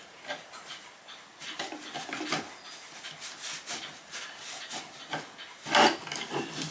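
Light clicks and knocks of metal parts on a homemade plywood clock mainspring winder being handled, with one sharper clack about two-thirds of the way through and a short cluster of clicks near the end.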